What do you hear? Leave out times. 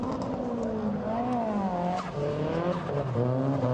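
Drift car's engine revving up and down over and over as the throttle is worked through the slides.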